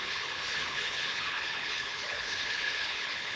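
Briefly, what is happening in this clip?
Steam locomotive letting off steam.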